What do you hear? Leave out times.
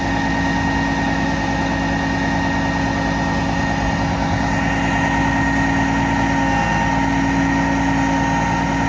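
Diesel engine of a Freightliner M2 crane truck (Cat 12.5-litre) running steadily at idle to drive the crane's hydraulics. A steady hydraulic whine changes pitch and strength as the crane boom and tire manipulator are operated.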